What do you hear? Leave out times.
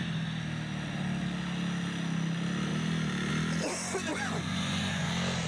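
Honda CRF250X dirt bike's single-cylinder four-stroke engine running steadily as it is ridden at low speed. The revs rise and fall a few times.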